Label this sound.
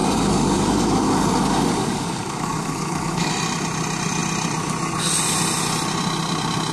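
backhoe loader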